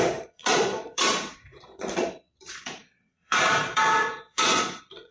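Metal spatula clanking against a metal wok while stir-frying, about ten strikes at roughly two a second with a short pause near the middle, each with a brief metallic ring.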